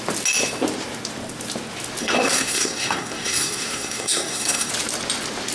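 Ropes and metal hooks of a hanging wooden toy horse being handled: one sharp metallic clink about half a second in, then soft rustling and light knocks.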